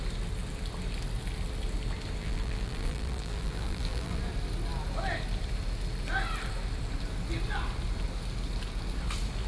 Sitting next to the fountain, Many elderly people in the park
Banqiao District, New Taipei City, Taiwan, 29 July 2015, ~17:00